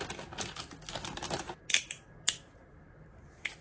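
Frozen mango chunks poured from a plastic bag into a glass mug: a quick clatter of hard frozen pieces dropping onto glass, mixed with the bag crinkling, for about the first two seconds. Then three separate sharp clicks.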